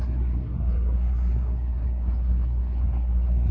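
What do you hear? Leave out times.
Steady low rumble throughout.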